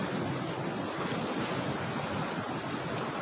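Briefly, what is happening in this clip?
Sea surf breaking and washing against the shore, with wind buffeting the microphone.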